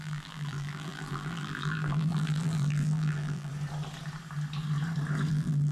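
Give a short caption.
Kitchen tap running into a stainless-steel sink while silicone scrubbing gloves rub over the faucet and basin, with short scrubbing scrapes over the splashing water.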